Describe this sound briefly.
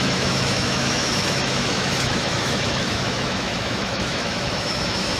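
Steady low drone of a fire truck's diesel engine idling, over the noise of city street traffic.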